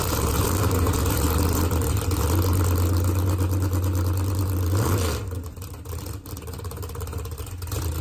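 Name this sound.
truck engine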